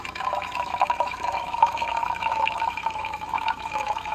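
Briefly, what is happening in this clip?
Brewed Mors-style coffee poured in a slow, thin stream from a stainless cook pot into a stainless steel camp cup: a steady trickle and splash with a ringing tone from the metal cup.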